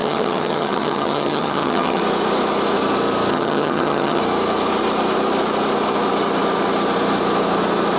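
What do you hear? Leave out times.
Wood-Mizer portable band sawmill running steadily under power feed, its engine working and the band blade cutting through a white pine log.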